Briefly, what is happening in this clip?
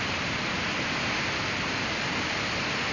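Muddy flash-flood torrent rushing and churning through a walled channel.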